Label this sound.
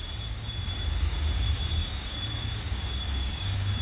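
rooster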